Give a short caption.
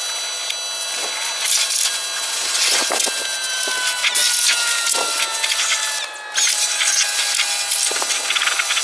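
Scattered scrapes, knocks and water splashing from a bucket.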